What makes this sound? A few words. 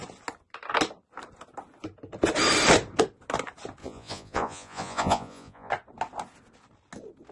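cordless drill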